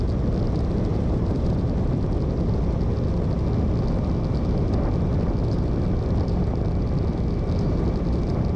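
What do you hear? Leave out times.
Motorcycle cruising at a steady road speed: loud, even wind rush on the microphone with a steady engine drone underneath.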